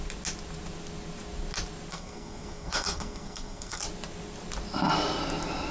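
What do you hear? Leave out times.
Irregular light clicks and taps of small laptop parts being handled during disassembly.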